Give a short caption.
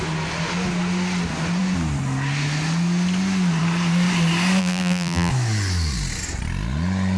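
Off-road race buggy engine running at steady high revs with small dips in pitch.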